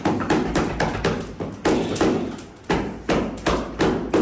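A fast, even run of thumping knocks, close to three a second.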